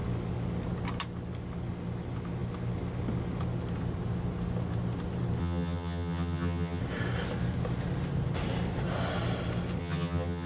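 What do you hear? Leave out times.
A steady low hum underneath, with a few sharp clicks from hands and parts being worked on a transmission's valve body.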